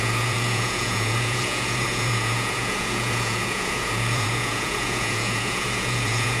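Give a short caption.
Steady rush of air in a paint spray booth, from the booth's ventilation and the spray gun laying paint on the car body, with a low hum underneath that wavers on and off.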